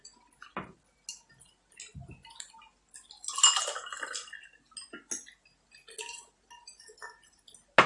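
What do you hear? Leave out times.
Forks and spoons clinking and scraping against a plate during a meal, in scattered sharp knocks.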